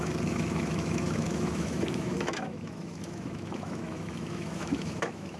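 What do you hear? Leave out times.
Outboard motor running steadily at low speed.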